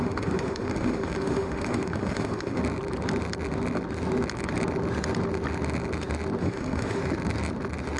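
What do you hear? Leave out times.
Bicycle tyres rolling on a paved road, with steady tyre and wind rush and a steady hum. Scattered sharp clicks come from bumps in the road.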